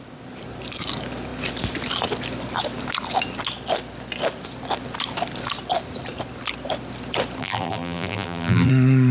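Close-miked chewing and biting of food at a small handheld microphone, a run of irregular wet crunches and smacks. About eight and a half seconds in, a short loud hummed 'mmm' from a voice.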